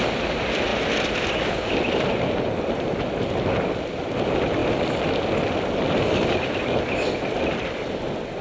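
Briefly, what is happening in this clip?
Wind rushing over a bicycle-mounted camera's microphone, mixed with tyre and street noise, while riding along a city street.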